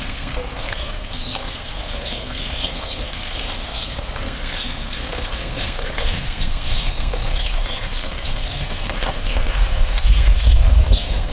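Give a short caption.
Water trickling steadily.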